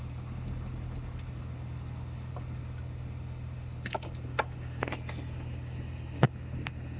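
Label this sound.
wiring handling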